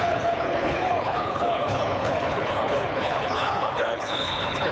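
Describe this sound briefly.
Basketball game in a gym: steady crowd chatter with a ball bouncing on the hardwood court, and a few brief high-pitched squeaks.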